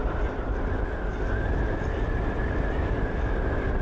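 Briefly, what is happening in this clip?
Motorcycle riding at steady speed: a constant rush of engine, wind and road noise.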